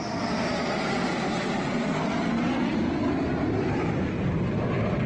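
Dassault Rafale fighter's twin turbofan engines passing low overhead on the landing approach: loud, steady jet noise whose pitch slides downward as it goes by.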